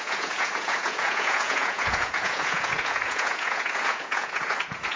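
Audience applauding: a dense, steady patter of many hands clapping.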